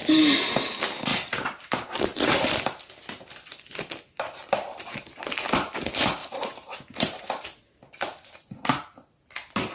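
Cellophane wrap on a new skateboard deck crinkling and rustling in irregular crackles as it is cut with scissors and pulled off, with a quieter pause near the end.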